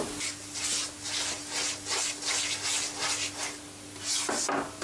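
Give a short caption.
Metal spatula stirring and scraping a thick gram-flour and semolina paste around a nonstick wok in repeated strokes, with three louder knocks against the pan. A faint steady hum sits underneath.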